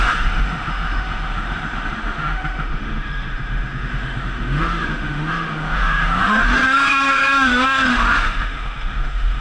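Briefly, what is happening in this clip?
An 800 cc two-stroke snowmobile engine running under way.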